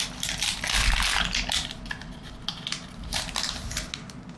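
Pokémon booster pack's foil wrapper being torn open and crinkled by hand. The crackles are dense in the first two seconds, then thin out into softer, scattered crinkles.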